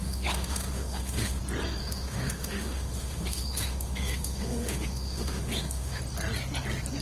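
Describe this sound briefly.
Two dogs, a Brussels Griffon and a German Shepherd, playing tug over a leash, with scattered short yips and whimpers and occasional light clicks.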